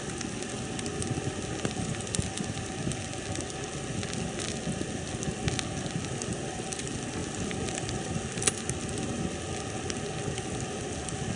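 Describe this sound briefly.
Wood campfire burning: a steady hiss with scattered sharp crackles and pops.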